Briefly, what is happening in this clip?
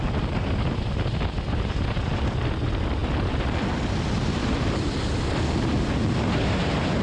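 Loud, steady rumble of racing vehicles running, with wind buffeting the microphone.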